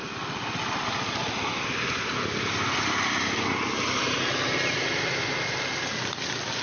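Wind buffeting the microphone outdoors: a steady noise with an irregular low rumble.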